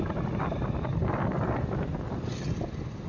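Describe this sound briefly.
Wind rushing over the microphone of a moving motorcycle.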